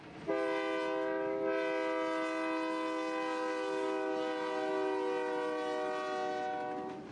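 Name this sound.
train horn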